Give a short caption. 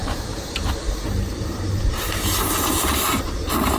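Ramen noodles slurped from a metal pot.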